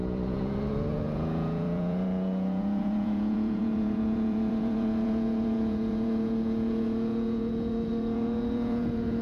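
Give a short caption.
Yamaha MT-09's three-cylinder engine running through a replica Akrapovic exhaust under way, its pitch climbing and dropping back at each gear change several times.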